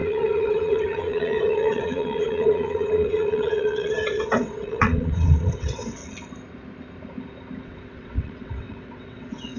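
Doosan 180W-V wheeled excavator's engine and hydraulics running with a steady whine while the bucket works. A couple of sharp knocks come about halfway through as the loaded bucket swings and dumps its soil, then the machine goes quieter.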